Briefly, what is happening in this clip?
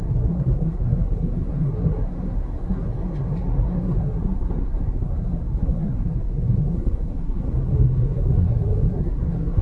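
Car cabin rumble.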